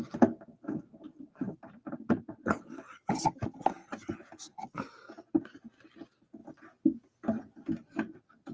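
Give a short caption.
Handling noise from a webcam being moved and brushed against a hoodie: irregular knocks, clicks and fabric rustling.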